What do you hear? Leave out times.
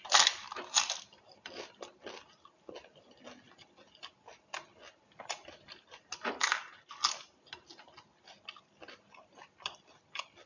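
Close-miked eating of crisp fried pani puri shells: repeated crunching, chewing and wet mouth sounds.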